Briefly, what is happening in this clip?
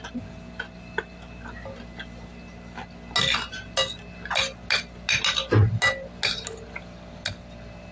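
Metal spoon and fork clinking and scraping against a porcelain plate while eating.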